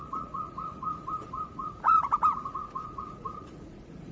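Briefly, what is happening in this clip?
Zebra doves (perkutut) cooing.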